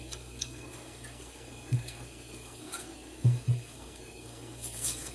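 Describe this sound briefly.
Blue masking tape being peeled off the trunk lid of a scale model car.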